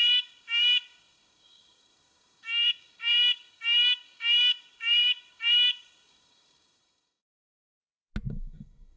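Red-breasted nuthatch giving its nasal calls: three short calls in quick succession, a brief pause, then a run of six more.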